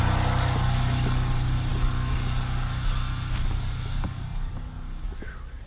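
DuroMax XP4850EH dual-fuel portable generator running steadily on propane under the load of several refrigerators and freezers. Its hum fades over the last couple of seconds as it is left behind, with a few light knocks along the way.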